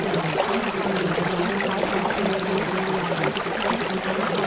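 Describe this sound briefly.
Steady running-water sound like a stream, used as a continuous masking track for a subliminal audio, with a low, slightly wavering hum underneath.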